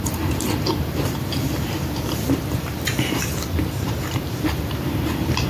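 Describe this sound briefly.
Close mouth sounds of eating smoked sausage and tomato: biting and wet chewing with many short clicks, over a steady low hum.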